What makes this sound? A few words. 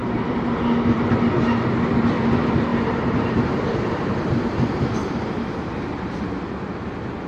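diesel locomotive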